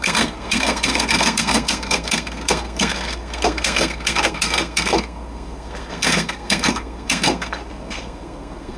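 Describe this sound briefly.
Unique Art tin litho wind-up GI Joe and K9 pups toy walking under its clockwork spring. It makes a long run of rapid, irregular tin clicks and clatter, with the hinged helmet rattling as it steps.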